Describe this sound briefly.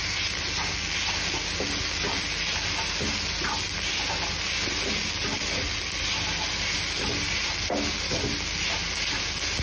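Fried rice sizzling in a pan as it is stirred and turned with a spatula: a steady hiss with scattered scrapes and taps of the spatula against the pan.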